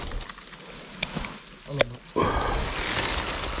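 A snakehead (haruan) being clamped with a fish lip grip and lifted from the water: a sharp click about two seconds in, then a loud, rough splashing and rustling noise for the last second and a half.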